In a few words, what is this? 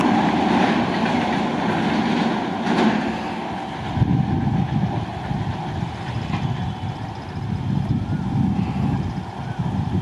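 train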